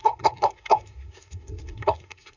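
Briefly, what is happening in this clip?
Nokia 2660 Flip keypad.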